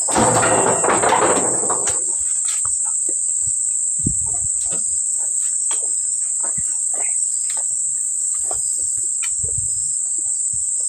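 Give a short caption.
Insects buzzing in one steady high-pitched drone, with scattered knocks and rustling thuds as oil palm fruit bunches are pitched up onto a truck's heaped load.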